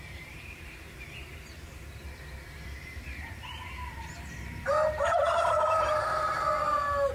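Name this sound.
rooster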